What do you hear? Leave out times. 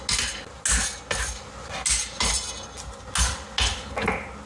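Ratchet wrench clicking in short strokes on the bolts of a Briggs & Stratton engine as they are run down toward their 89 inch-pound torque spec.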